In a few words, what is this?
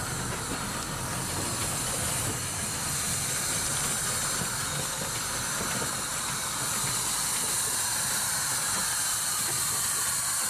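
steam locomotive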